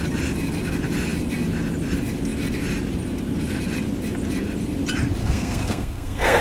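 A cloth rubbing over a mountain bike's disc brake rotor in repeated wiping strokes to clean it, with panting breath close to the microphone and a brief louder rustle near the end.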